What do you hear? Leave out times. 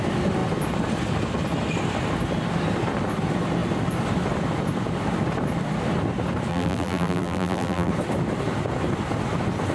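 Passenger train running along the track, a steady running noise of wheels and coaches.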